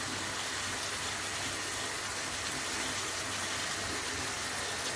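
Minced meat frying in a pan: a quiet, steady sizzle.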